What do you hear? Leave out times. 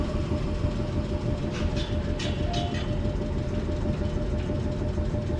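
Sangi Railway ED45 electric locomotive standing still with its on-board equipment running as a steady hum and a steady mid-pitched whine.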